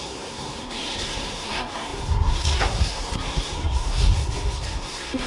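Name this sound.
wiping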